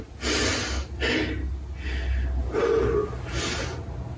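A man breathing hard and deeply, in and out about once a second, winded and recovering after a round of high-intensity jumping exercise.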